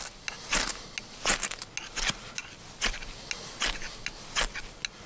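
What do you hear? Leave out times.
An XXL ferrocerium rod struck over and over with the spine of a bushcraft knife.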